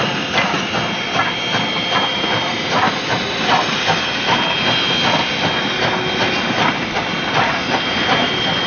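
Strasburg Rail Road No. 89, a 2-6-0 steam locomotive, working past with a freight train: a regular beat of sharp strokes over a steady hiss of steam.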